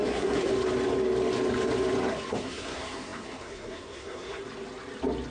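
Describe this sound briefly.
Cylinder honing machine running in an engine block bore, with honing fluid pouring and splashing from the coolant hose: a steady mechanical hum under a rush of liquid.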